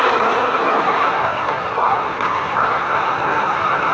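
Swimming-pool water sloshing and gurgling steadily, with a couple of small knocks about two seconds in.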